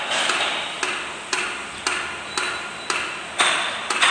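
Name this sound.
metal strikes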